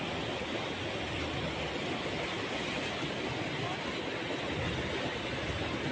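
A torrent of muddy floodwater rushing, a loud steady rush with no breaks.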